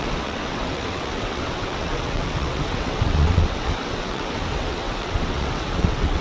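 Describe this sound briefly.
Steady roar of breaking ocean surf, with wind buffeting the microphone in irregular low gusts.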